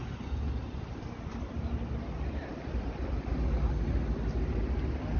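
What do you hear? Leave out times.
Outdoor seafront street ambience: a low, steady rumble of passing road traffic under a general noisy haze, with faint voices of passers-by.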